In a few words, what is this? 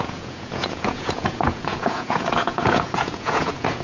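paper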